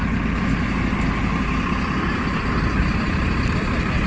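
Mercedes-Benz Atego fire engine's diesel engine idling steadily.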